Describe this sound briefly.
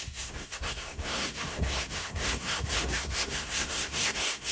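A wide flat bristle brush scrubbing oil paint across a stretched canvas in quick, repeated back-and-forth strokes: a dry, rasping swish with brief pauses now and then.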